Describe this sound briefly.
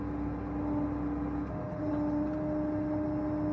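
Case IH tractor engine running under load, heard from inside the cab, with a steady whine that drops out and comes back several times.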